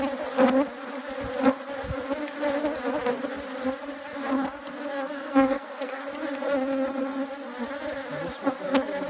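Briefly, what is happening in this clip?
Honeybees buzzing around an open hive, a steady many-voiced hum that swells and fades, with a few sharp knocks from the hive boxes being handled.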